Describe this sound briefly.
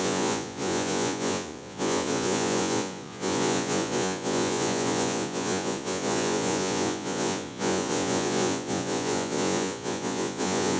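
A long string of firecrackers going off in a loud, dense crackle, with a few brief gaps.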